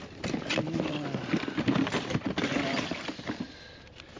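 Gloved hands rummaging through a cardboard box of household junk: plastic rustling and items knocking and clattering as they are moved and pulled out.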